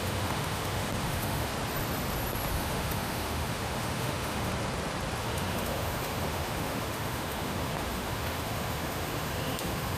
Parque - Tenente Siqueira Campos - Trianon - Rua Peixoto Gomide, 949 - Cerqueira César, São Paulo - SP, 01409-001, Brasil - Dia de chuva na ponte do Parque Trianon - SP
O áudio da paisagem sonora foi gravado no cruzamento onde se encontra a ponte dentro do Parque Trianon, em São Paulo - SP, Brasil, no dia 17 de setembro de 2018, às 12:46pm, o clima estava chuvoso e com ventos leves. Foram usados apenas o gravador Tascam DR-40 com seus microfones condensadores cardióides, direcionados para fora, acoplado em um Tripé Benro.